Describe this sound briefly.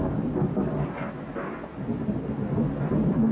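Thunderstorm: thunder rumbling with rain, swelling and fading in waves.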